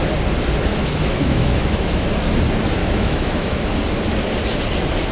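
Heavy rain falling, a steady dense hiss.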